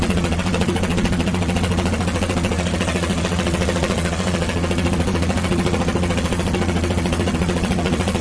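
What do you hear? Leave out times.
A fishing boat's engine running steadily and loudly under way, a constant drone with no change in speed.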